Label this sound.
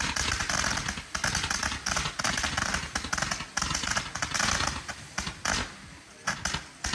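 roman candle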